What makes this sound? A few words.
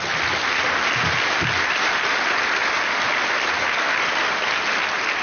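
audience applause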